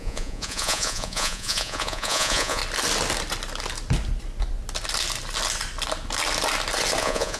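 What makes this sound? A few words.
foil wrapper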